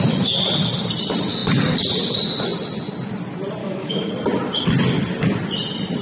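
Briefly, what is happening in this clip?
Basketball game on an indoor court: the ball bouncing several times.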